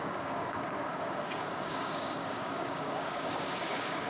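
Steady outdoor background noise at the waterside, wind buffeting the microphone. There are a few faint high chirps and one small click about three-quarters of a second in.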